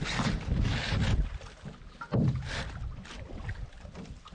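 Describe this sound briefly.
Canoe paddles dipping and pulling through calm lake water.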